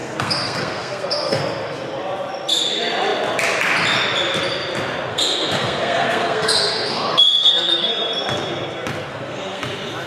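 A basketball bouncing on a wooden gym floor and sneakers squeaking as players run, with players' voices echoing in the large hall.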